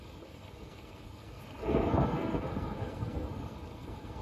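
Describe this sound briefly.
Thunderstorm.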